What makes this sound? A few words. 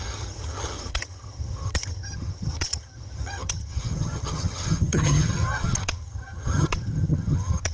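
goose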